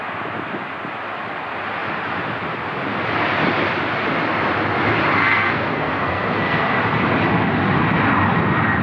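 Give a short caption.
Four jet engines of a Boeing 747-400 freighter at takeoff power as it lifts off and climbs away.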